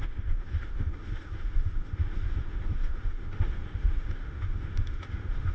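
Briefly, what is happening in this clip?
Mountain bike descending a rough dirt singletrack: a steady rumble of wind buffeting the microphone and tyres on the dirt, with frequent short clicks and rattles as the bike jolts over the ground.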